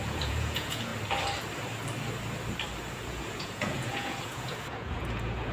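Chorizo slices frying in hot oil in a frying pan: faint, scattered pops and ticks over a low, steady hum.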